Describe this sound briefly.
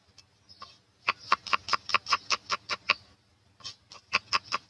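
Kitchen knife slicing garlic cloves on a thick wooden chopping block.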